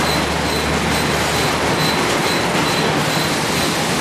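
Fish-flake factory machinery running with a loud, steady noise and a faint high squeak repeating about twice a second.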